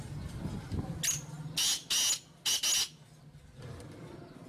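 Black francolin (kala teetar) calling: a loud run of five short notes over about two seconds, starting about a second in. There is a single note first, then two quick pairs.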